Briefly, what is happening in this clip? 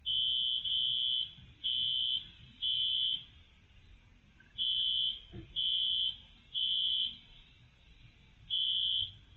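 Fire alarm sounding the temporal-three evacuation pattern.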